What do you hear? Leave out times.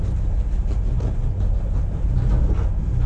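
Sailing catamaran's inboard diesel engine running steadily under motor, a constant low drone.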